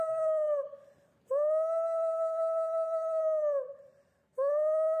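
Conch shell (shankha) blown in long, steady, loud blasts: one ends about half a second in, a second lasts a little over two seconds, and a third starts near the end, each sagging in pitch as it fades. It is blown as the ritual pot is set in place in a Hindu puja.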